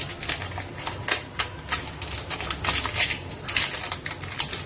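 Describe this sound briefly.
Plastic Oreo biscuit packet crinkling in a dense run of irregular crackles and clicks as the biscuits are pulled out one by one and dropped into a stainless-steel mixer-grinder jar.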